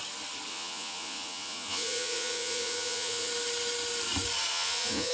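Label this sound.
power drill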